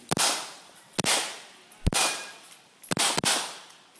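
Six pistol shots fired at an uneven pace, two of them in quick succession about three seconds in, each followed by a short ringing echo.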